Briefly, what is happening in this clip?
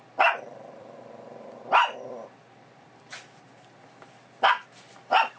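Small Chihuahua-mix dog barking and yipping in rapid bursts, worked up by excitement as her leash goes on for a walk.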